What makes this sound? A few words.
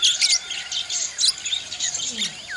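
budgerigar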